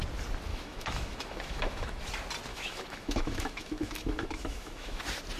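A dog moving about close by: scattered short scuffs and clicks over a steady low rumble, with a faint pitched sound about halfway through.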